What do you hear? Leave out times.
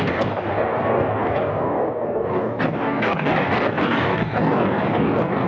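Artillery fire and shell explosions.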